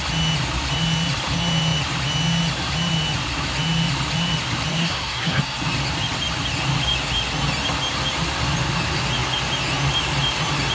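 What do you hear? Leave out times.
Creality Ender-3 Pro 3D printer running a print: its stepper motors give short tones that keep shifting pitch as the print head and bed move, over a steady fan hiss.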